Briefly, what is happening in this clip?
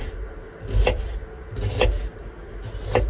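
Kitchen knife cutting through onion on a wooden chopping board.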